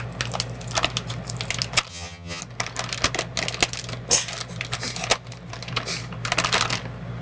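A graphics card's packaging being cut open with a knife and handled: a quick, irregular run of small clicks and crinkles, with a few short rustling swishes in the second half.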